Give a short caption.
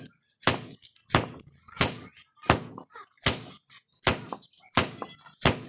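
A hammer striking a red-hot iron bar on a round iron anvil, hand-forging it.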